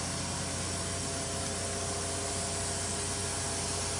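Work-lift platform's motor running with a steady low hum under an even hiss as the platform lowers.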